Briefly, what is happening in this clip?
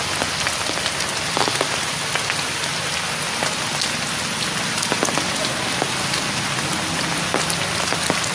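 Rain falling steadily, with frequent sharp, irregular ticks of single drops striking.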